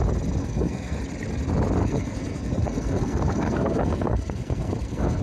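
Strong gusty wind buffeting the microphone, with choppy waves splashing and slapping against the hull of a small sailing dinghy in irregular surges.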